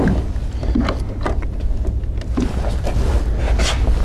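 Light clicks and knocks from a battery cable and its metal terminal clamp being handled in a van's engine bay. The sharpest click comes just after the start. A steady low hum runs underneath.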